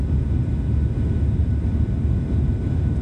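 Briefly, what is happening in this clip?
Cabin noise of a Boeing 737-700 during the takeoff run and climb-out: the steady, deep rumble of the CFM56-7B turbofans at takeoff thrust mixed with rushing air, with faint steady whining tones above it.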